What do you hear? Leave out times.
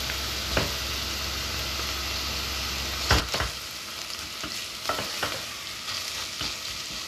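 Chopped onions frying in olive oil in a stainless steel pot, sizzling steadily as tomato and pepper paste are added and stirred in with a wooden spoon. A few sharp knocks of the spoon.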